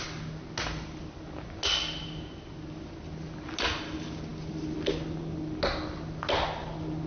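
A hatchet chopping into wood: about eight sharp strikes at an uneven pace, the last one fainter. A faint steady low hum runs underneath.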